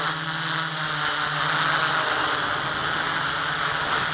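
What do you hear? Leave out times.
Motor and propeller of an FPV model aircraft running steadily, heard through its onboard camera with a steady hum over rushing airflow.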